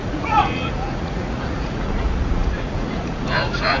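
Raised human voices over a steady outdoor wind-and-water hiss: a short call about half a second in, then several loud shouts near the end.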